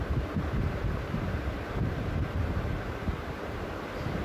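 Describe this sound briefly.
Wind buffeting the camera's microphone: an uneven low rumble that rises and falls in gusts.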